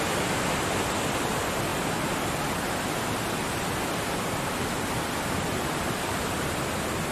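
Steady rush of falling water, an even noise without pitch.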